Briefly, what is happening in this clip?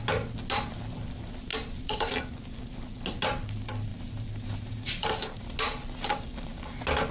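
A spoon stirring a bubbling green bean curry in a metal pan, clinking and scraping repeatedly against the pan.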